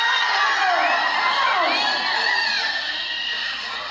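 Spectators, many of them children, cheering and shouting with high voices as a horse and rider run the barrels; loudest at the start, dying down toward the end.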